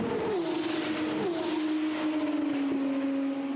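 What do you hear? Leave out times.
Open-wheel race cars' 3.4-litre V6 engines running at high revs.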